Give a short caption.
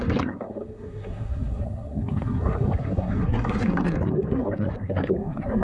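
A scuba diver breathing through a regulator underwater: exhaled bubbles rumble and gurgle in long surges.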